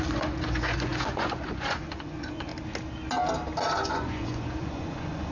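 A stainless steel bowl clanking against a lawnmower deck as the mower is tipped onto its side to drain its overfilled engine oil into the bowl: a string of knocks and clanks, the loudest two about three and three and a half seconds in with a brief metallic ring.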